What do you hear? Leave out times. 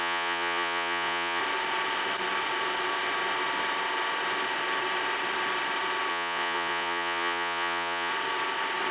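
Farm tractor driving at a steady speed on the road, heard from inside its closed cab: a constant mechanical whine from the drivetrain over the engine's running noise.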